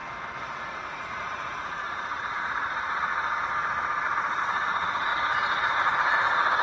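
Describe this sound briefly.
HO scale model passenger train running along the track toward the listener, its wheels and motor making a steady rattling hum that grows louder as it approaches.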